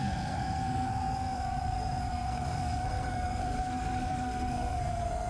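FPV racing quadcopter's brushless motors and propellers on 5S power whining at a steady pitch, dipping briefly near the end, with low wind rumble on the onboard camera's microphone.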